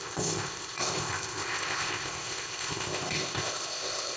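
Vegetables stir-frying in a pan with a light, steady sizzle. A wooden spatula tosses them, scraping and knocking against the pan three times.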